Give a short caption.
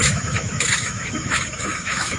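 Mitsubishi pickup truck's engine running as the truck drives away over a rough dirt track into brush.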